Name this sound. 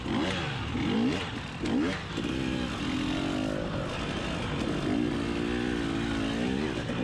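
dirt bike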